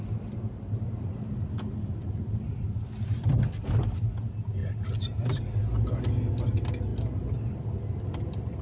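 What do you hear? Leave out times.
Car cabin noise while driving at low speed: a steady low engine and road hum.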